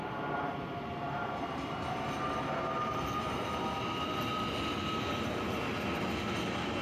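Deutsche Bahn Class 442 (Talent 2) electric multiple unit passing. Wheels rumble on the rails under a whine of a few tones from its electric drive, and the sound grows slowly louder.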